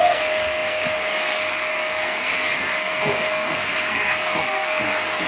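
MAXHEALTH vacuum cleaner running steadily, a constant motor whine over the rush of suction as its floor brush is pushed across ceramic tile. A few faint short chirps come and go over it.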